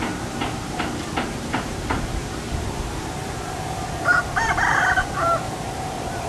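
A rooster crowing once, about a second long, a little past the middle. Before it comes a run of faint, evenly spaced clicks, over a faint steady hum.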